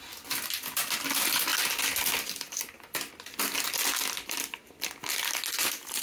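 Clear plastic bag crinkling as hands pull a small vinyl figurine out of it, in irregular crackles that come and go.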